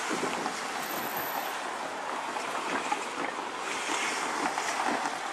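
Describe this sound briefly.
Seibu 6000 series electric train running along the track as it pulls away.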